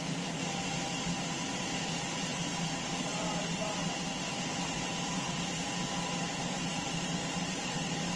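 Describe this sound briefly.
Large horizontal log band saw running steadily between cuts, with its motor and band wheels giving a loud, unbroken mechanical hum.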